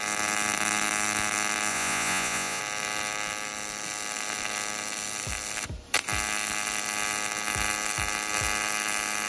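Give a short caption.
AC TIG welding arc from a Taiwan Power TIG-200ADP inverter welder, set to 4T, non-pulsed, rounded-wave AC.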